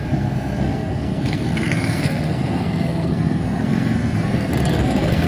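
Small motorcycle engines running and revving as bikes ride around, one passing close by about four seconds in; the sound grows a little louder toward the end.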